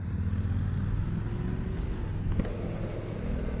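Honda NC750X's 745 cc parallel-twin engine running steadily under way, with wind rushing over the microphone.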